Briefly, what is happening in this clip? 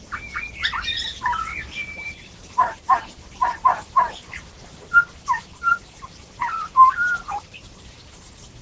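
Australian magpie singing a long run of mimicked calls: short whistles, chirps and warbled notes imitating other birds, coming in quick bursts.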